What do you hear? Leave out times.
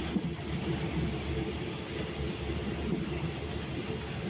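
Train running along the rails, heard from on board: a steady rumble of wheels with scattered knocks over rail joints and points.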